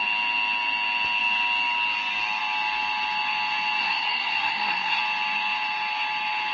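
Emergency Alert System attention signal for a required monthly test: the steady two-tone alarm (853 and 960 Hz) sounding from a TV speaker. It drops out for a split second just after the start, comes back louder and harsher, holds steady, and cuts off at the very end as the TV's programme sound returns.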